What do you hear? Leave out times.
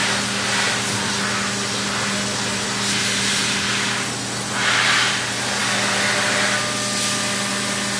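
Hurco VMX30Di CNC mill's direct-drive spindle turning a 3/8-inch end mill at 12,000 rpm on a finishing pass in aluminum, a steady hum under the hiss of flood coolant spray.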